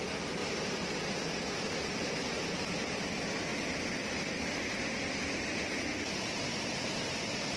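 Wide, low river waterfall rushing over a rock ledge into a pool: a loud, steady roar of white water.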